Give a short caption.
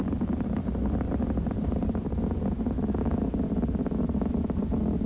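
Steady low rumble of rocket engines, even and unchanging, with no sudden bangs.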